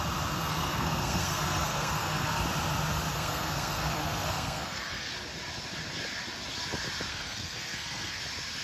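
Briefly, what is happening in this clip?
Airbus A320 jet engines at taxi power as the airliner rolls past, a steady low hum over a broad roar.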